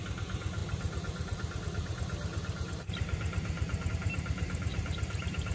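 An engine idling steadily with an even pulsing beat of about six or seven pulses a second.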